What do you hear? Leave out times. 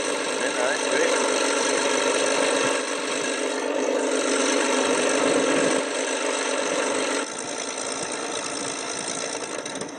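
Radio-controlled P-51 Mustang model's engine idling on the ground, a steady rattling run.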